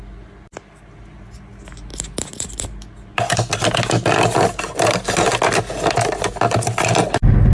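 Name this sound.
vehicle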